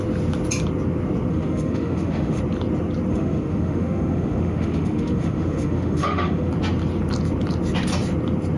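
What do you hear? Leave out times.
Cat eating soft food from a ceramic bowl: faint, irregular chewing and lapping clicks over a steady low hum.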